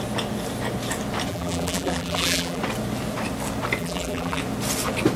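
A person chewing a mouthful of bacon cheeseburger: soft, wet smacking and small mouth clicks.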